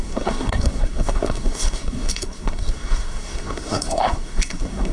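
Close-miked eating: wet mouth clicks and smacks while chewing a spoonful of soft chocolate ice cream, with scattered sharp clicks throughout.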